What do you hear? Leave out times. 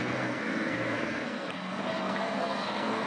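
Off-road 4x4 engine running under load, its pitch rising and falling, with a continuous noise of tyres working through rough terrain.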